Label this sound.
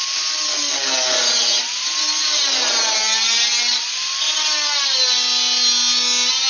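angle grinder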